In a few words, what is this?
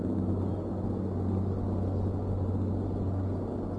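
engine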